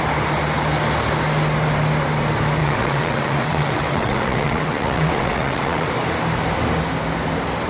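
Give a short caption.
JR Hokkaido KiHa 261 series diesel multiple unit pulling out of a station.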